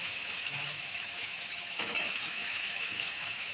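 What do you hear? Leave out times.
Chopped capsicum sizzling steadily in hot oil with ginger and garlic paste, as it is stir-fried.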